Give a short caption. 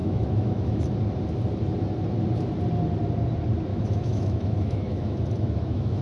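Steady low rumble of a car moving in slow traffic, heard from inside the cabin: engine and road noise, with a faint whine above it that drifts slowly up and down in pitch.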